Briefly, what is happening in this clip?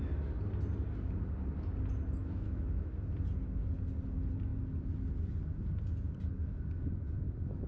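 Steady low rumble and hum of a ro-ro ferry's engines and machinery, heard on board.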